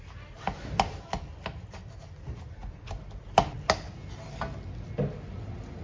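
A spatula chopping and pressing through a wok of sticky glutinous rice mixture, knocking against the pan in irregular sharp taps, the loudest about three and a half seconds in.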